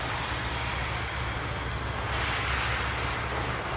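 Steady ice-rink background noise: a low hum under an even hiss, which swells slightly a little over halfway through.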